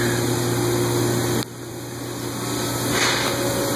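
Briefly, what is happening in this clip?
Steady drone of running industrial machinery: a pump-like hum with several held tones over an even noise.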